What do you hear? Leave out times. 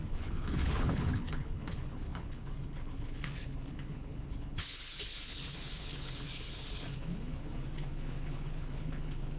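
Scania OmniLink CL94UB city bus running with a low, steady engine drone.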